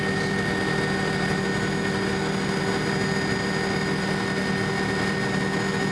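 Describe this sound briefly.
Steady drone of an aircraft's engine heard from inside the cabin: a constant hum with a few held tones that never changes in pitch or level.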